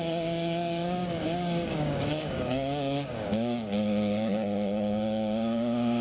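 Kart engine running hard on track, heard from the driver's seat. The revs drop from about one to three seconds in as the kart slows, then climb steadily again as it accelerates.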